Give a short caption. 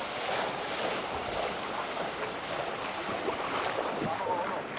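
Steady rushing of water, with wind buffeting the microphone.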